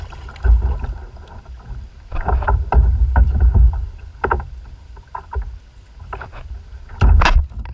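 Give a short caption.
Choppy lake water splashing and slapping against a kayak's hull, with wind rumbling on the microphone.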